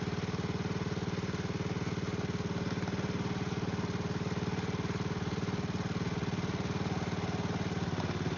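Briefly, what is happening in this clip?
Small engine of a ride-on miniature railway locomotive running steadily at an even speed.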